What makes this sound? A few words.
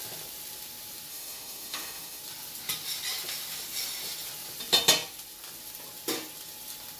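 knife chopping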